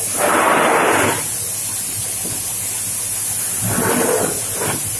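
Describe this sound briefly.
Compressed-air spray gun hissing steadily as it sprays glossy coating over concrete paver tiles.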